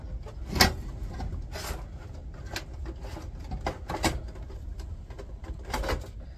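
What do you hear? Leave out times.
CD drives being pulled out of the bays of a steel computer-tower chassis: metal sliding and scraping, with several sharp clunks and knocks spread through.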